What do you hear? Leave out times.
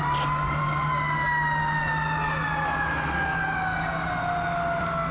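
Fire truck siren on a slow wail.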